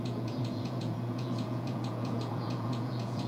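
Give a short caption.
Steady low electrical hum with a fine, even crackle over it: the noise floor of a computer microphone recording while nothing else sounds.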